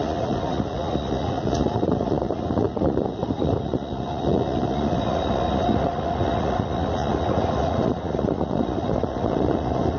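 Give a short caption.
HGMU-30 diesel-electric locomotive's EMD two-stroke diesel engine running as the locomotive moves slowly up along the platform. It gives a steady rumble with rough clatter and a faint steady whine.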